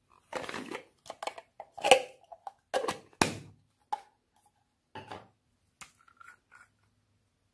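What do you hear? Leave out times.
Small plastic bottles and caps handled close to the microphone.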